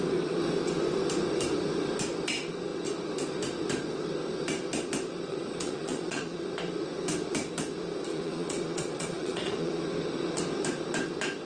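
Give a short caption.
Blacksmith's hand hammer striking red-hot file steel on an anvil.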